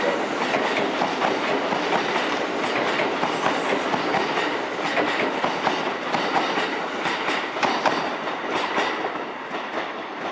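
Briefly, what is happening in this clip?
Kintetsu electric train running through the station's points, its wheels clacking over the rail joints and switches, the sound gradually fading as the train moves away.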